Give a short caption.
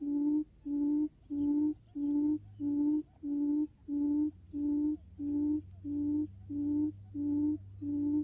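Buttonquail call used as a lure for trapping wild buttonquail.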